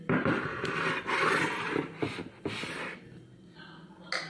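A glass mixing bowl and a porcelain platter handled on a kitchen counter: two sharp knocks close together as the dishes are set down, then a couple of seconds of rubbing and scraping as the thick dressed salad is worked out of the tipped bowl onto the platter, and one more sharp knock near the end.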